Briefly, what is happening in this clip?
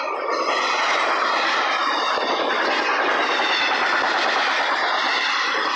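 Intermodal freight cars (double-stack container well cars and trailer flatcars) rolling past: steady wheel-on-rail noise with a rapid clatter of wheels over the track.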